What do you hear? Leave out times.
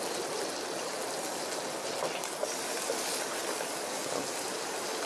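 Steady hiss of ham heating in the pan on a canister-gas Trangia stove, with a few light clicks of handling.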